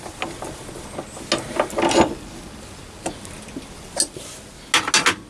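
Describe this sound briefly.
Metal tooling being handled and fitted at a mini lathe's toolpost: scattered metallic clicks, clinks and knocks, a few of them sharp and loud, while the lathe is not running.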